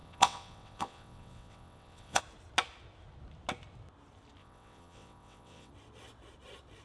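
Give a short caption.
Hatchet chopping into a standing wooden post.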